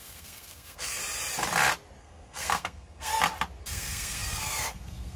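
Cordless drill motor whirring in five bursts of the trigger as it works into pallet wood: the first about a second long and loudest near its end, the rest shorter, with brief stops between them.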